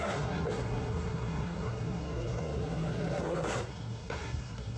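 Ballpoint pens scratching and rubbing on paper. About three and a half seconds in there is a louder rubbing swell, and a short click follows.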